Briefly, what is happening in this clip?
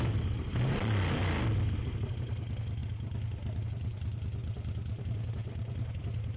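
Rephased Yamaha XS1 parallel-twin with a 750 big bore kit, running on short open cutoff pipes.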